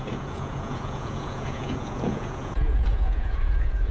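Hyundai Universe coach engine idling with a steady low hum. About three-quarters of the way through, the hum cuts off and a louder, deep rumble takes over.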